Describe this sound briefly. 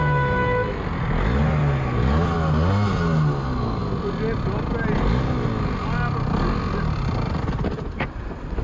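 Motorcycle riding in traffic, recorded on a helmet camera: wind rushes over the microphone and the engine runs underneath.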